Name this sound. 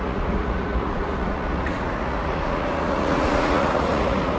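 freight train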